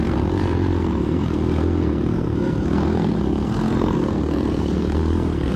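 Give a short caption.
Dirt bike with an open exhaust pipe and a 28 mm big-bore carburettor running under load, loud and close.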